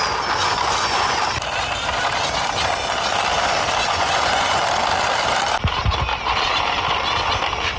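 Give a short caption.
Plastic wheels of a toy fire truck rolling along a rough concrete wall, a continuous rattling rasp that breaks off and returns at different levels several times, with a few sharp clicks.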